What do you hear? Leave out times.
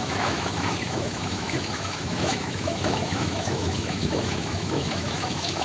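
Water trickling steadily.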